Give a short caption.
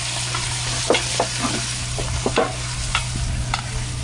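Fish pieces deep-frying in a pot of hot oil, sizzling steadily, while a metal utensil stirs them.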